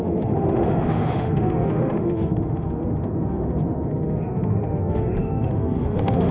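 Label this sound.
jet airliner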